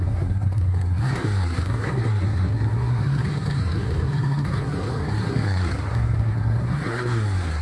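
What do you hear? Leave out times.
Dragster engine idling loud and lumpy.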